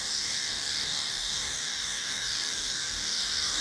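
Cordless electric pet nail grinder running steadily as it files down a dog's toenails, a high-pitched whine that cuts off suddenly at the end.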